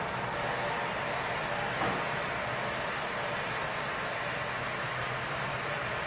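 Steady rushing roar of gas flame: a hand-held torch playing on hot glass amid the hot shop's burners, with a light tap of a tool about one and a half seconds in.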